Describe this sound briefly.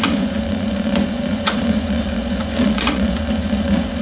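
Cobra Class 3 industrial leather sewing machine sewing slowly through heavy vegetable-tanned leather with bonded nylon thread.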